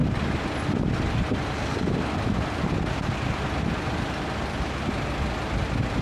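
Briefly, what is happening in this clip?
Road traffic noise: engines of waiting and passing vehicles, an uneven low rumble with no crossing bell or train audible.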